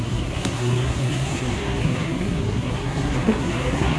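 Steady ocean surf with wind noise on the microphone, and a low steady hum underneath.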